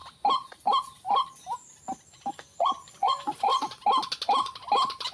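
White-breasted waterhen calling: a fast series of short, harsh 'ruak' notes, about three a second, going on without a break.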